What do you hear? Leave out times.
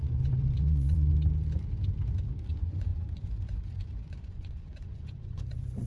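A car moving slowly with a low engine and road rumble.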